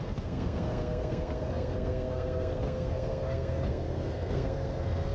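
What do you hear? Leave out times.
Motorcycle engine running at steady cruising speed, heard from the rider's seat under heavy wind rush on the microphone.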